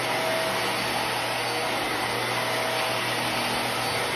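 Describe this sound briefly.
Hart Pet Grade upright vacuum cleaner running steadily while it is pushed over carpet: a constant motor hum and rush of air that swells and eases slightly with the strokes.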